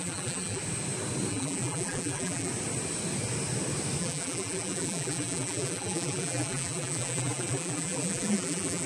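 Steady mechanical drone of a popcorn production line running, with its rotating stainless-steel seasoning drums and conveyor motors, and a constant high-pitched hiss over it.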